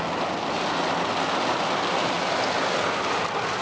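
Heavy rain falling on a car, heard from inside the cabin as a steady, even hiss.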